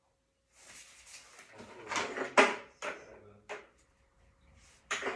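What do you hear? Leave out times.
Scattered rustling and knocks from handling things close by, like a drawer or cupboard being worked.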